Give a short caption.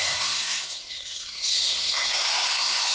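Angle grinder with a wire cup brush scouring rust off a steel frame rail: a loud hiss with a whine that wavers in pitch as the brush bears on the metal.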